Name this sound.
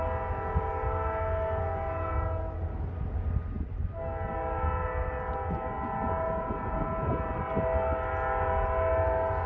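train horn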